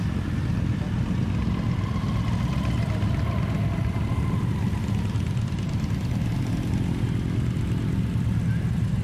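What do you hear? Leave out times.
Steady low rumble of vehicle engines running, motorcycles among them, with faint voices in the background.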